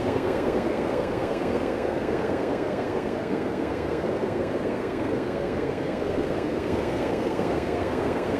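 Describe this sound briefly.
Ocean surf making a steady rushing wash.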